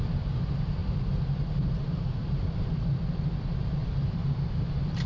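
Boeing 737 rolling down the runway after touchdown, heard from the cockpit: a steady low rumble of wheels and engines, with one short click near the end.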